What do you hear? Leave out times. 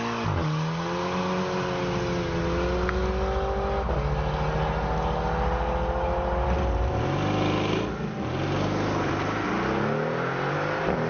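Sports cars accelerating hard one after another, each engine rising in pitch through the gears and dropping sharply at every upshift.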